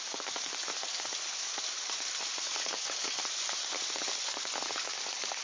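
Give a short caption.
Steady rain falling through forest: an even hiss with a dense patter of drops ticking close by.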